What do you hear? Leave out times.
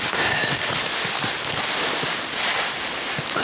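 A boot being set onto a homemade snowshoe of spruce boughs on snow, with irregular crunches and rustles of snow, boughs and paracord lashing being handled.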